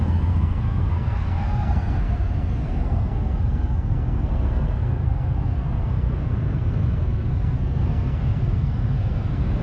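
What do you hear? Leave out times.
Riding a motorbike in city traffic: a steady low engine and road rumble, mixed with the surrounding traffic of motorbikes and cars.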